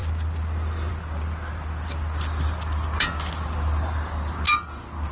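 Brake caliper anti-rattle spring clip being prised off with a flat-blade screwdriver: light metal clicks, the sharpest and loudest a ringing click about four and a half seconds in, over a steady low hum.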